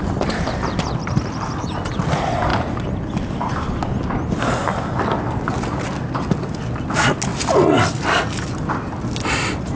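Horse hooves clip-clopping on stone paving, with a louder call falling in pitch about seven and a half seconds in.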